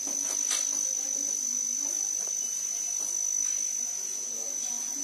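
A cricket trilling steadily on one high pitch, with a faint low murmur underneath.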